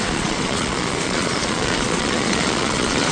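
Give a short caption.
Flowing water of the Mojaflores river: a steady rush that slowly grows louder.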